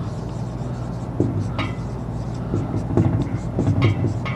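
Dry-erase marker writing on a whiteboard: a series of short, faint squeaking and scratching strokes as words are written out.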